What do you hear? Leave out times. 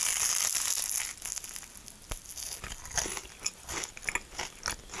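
Close-miked eating of caramelised kouign-amann pastry: three crisp, crunchy bites through the sugary crust, with steady chewing and small wet mouth clicks in between.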